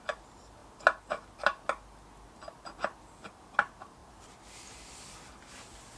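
Brass gear hub being fitted by hand onto the shaft of a lathe power feed unit: an irregular run of sharp metallic clicks and taps, about a dozen over three seconds, then a faint soft hiss.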